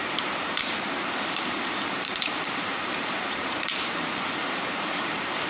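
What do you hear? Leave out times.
Dry twigs snapped by hand for kindling.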